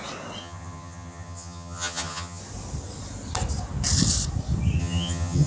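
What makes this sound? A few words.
handling noise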